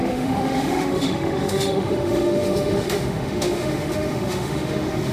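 Delhi Metro train running, heard from inside the carriage: a steady low rumble with a constant motor hum and a few faint clicks.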